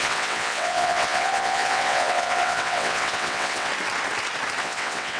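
Studio audience applauding, with one voice calling out over the clapping for about two seconds, starting about a second in; the applause dies away near the end.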